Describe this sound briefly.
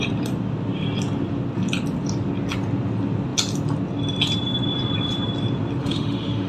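Close-miked eating: chewing and wet mouth sounds as paratha with egg curry is eaten by hand, with many small clicks, over a steady low hum.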